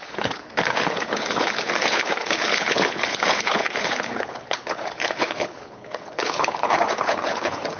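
Plastic pouch of frozen raw dog food crinkling as it is handled and tipped, with the hard frozen cubes clattering into ceramic bowls in many small clicks. It comes in two pours, the second starting about six seconds in.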